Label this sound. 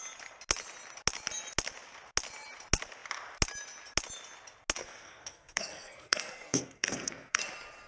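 gunshot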